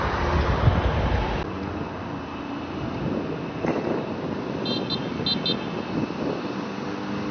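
Wind buffeting the microphone for about two seconds. It cuts off abruptly into a steady distant engine hum, with four short high beeps from machinery about four and a half to five and a half seconds in.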